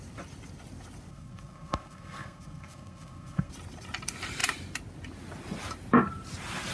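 Light metallic clicks and taps as the oil and vacuum pump drive chain is worked by hand onto its sprocket on an engine block, with one sharper metal clink that rings briefly about five and a half seconds in.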